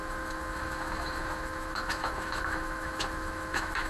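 Steady electrical hum, with a few faint clicks and ticks from about two seconds in as a nylon duty belt and its holsters are handled and unfastened.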